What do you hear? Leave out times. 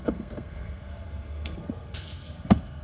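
Scattered clicks and knocks of a screwdriver working screws into the hard plastic seat back of a children's ride-on car.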